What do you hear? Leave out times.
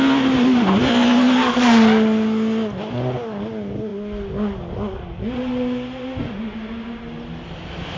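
Rally cars at full throttle, passing one after another: each engine revs high and climbs in pitch in runs that break at every gear change, with sharp cracks between the runs. The sound swells and fades with each car.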